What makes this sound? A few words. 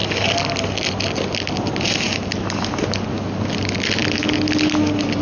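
cat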